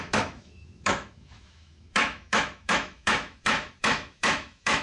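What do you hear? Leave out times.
Hammer striking a wooden frame to knock its joints together.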